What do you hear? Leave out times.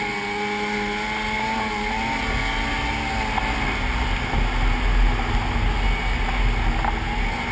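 Snowmobile engine heard from the sled itself.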